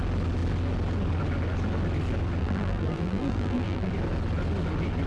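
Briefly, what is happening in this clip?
Zetor 7011 tractor's four-cylinder diesel engine running steadily while driving, heard from inside the cab as an even low drone.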